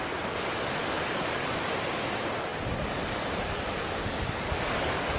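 Sea waves washing against a rocky shore in a steady wash, with wind gusting on the microphone about halfway through and again near the end.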